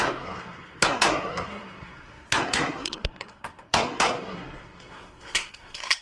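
Pistol shots fired in quick pairs and short strings, about a dozen in all, each followed by the clang and ring of steel plate targets being hit.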